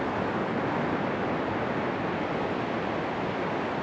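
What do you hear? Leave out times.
Pacific Ocean surf breaking on a beach.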